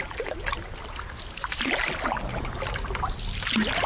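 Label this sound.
canoe paddling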